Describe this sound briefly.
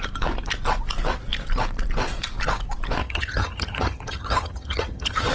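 Close-miked mouth sounds of a person eating braised bone marrow: wet chewing, lip-smacking and biting, heard as many short, irregular clicks.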